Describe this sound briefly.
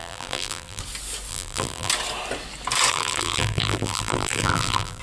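Irregular clatter and knocks of tools being handled: multimeter test leads put down and a soldering iron picked up among the wiring of a plastic heater casing.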